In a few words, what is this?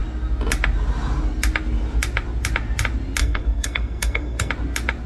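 control buttons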